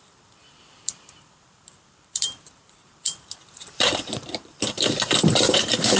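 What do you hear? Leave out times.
Hand tools and small parts handled on a workbench.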